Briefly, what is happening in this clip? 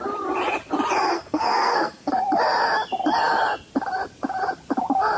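White-breasted waterhen call.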